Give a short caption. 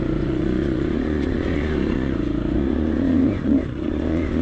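KTM 350 EXC-F single-cylinder four-stroke enduro motorcycle engine running under load, its pitch rising and falling with the throttle.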